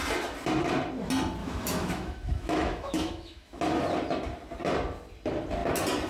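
Repeated sharp knocks or clatters, about one a second, each with a short ringing tail.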